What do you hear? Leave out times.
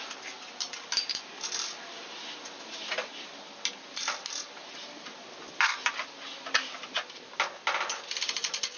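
Steel pieces and magnetic welding squares clanking and knocking as they are set in place.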